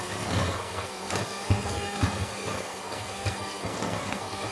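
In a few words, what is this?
hand mixer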